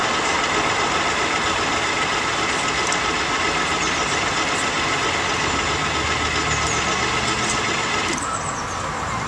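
A boat's motor running steadily, a dense hum with a steady whine on top. About eight and a half seconds in, the higher part of the sound drops away abruptly and the motor runs on a little quieter.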